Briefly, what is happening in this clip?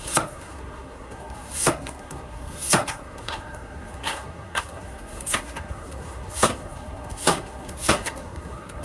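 Chef's knife slicing through a peeled Chinese yam and striking a plastic cutting board.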